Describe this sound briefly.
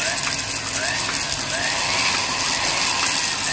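A handmade bent-angle handpiece on a flexible-shaft rotary tool (bor tuner) running steadily, its spring-sheathed drive shaft and burr spinning, with a steady hissing mechanical noise.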